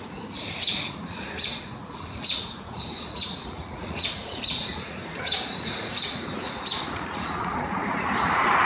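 A bird chirping: a short high call repeated about every half second, a dozen or so times, stopping about six and a half seconds in. A soft rustling hiss rises near the end.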